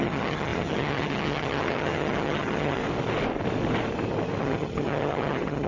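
Beker Cross 150cc motorcycle engine running steadily while riding over a rough dirt track, with wind buffeting the microphone.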